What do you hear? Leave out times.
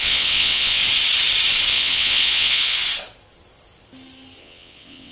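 Pressure cooker whistle.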